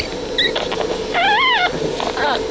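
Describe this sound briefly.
Newborn Boston Terrier puppies squealing, a string of short high-pitched cries that rise and fall in pitch, while a hand rubs them on a towel.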